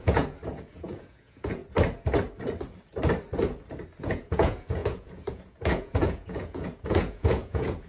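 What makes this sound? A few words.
punching bag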